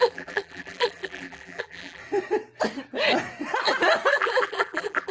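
A man and a woman laughing hard together over a video call, in rapid repeated bursts that swell loudest about two and a half to four and a half seconds in.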